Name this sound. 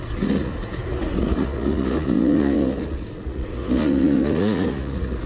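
dirt bike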